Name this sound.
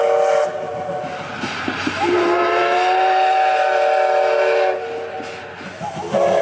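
steam whistle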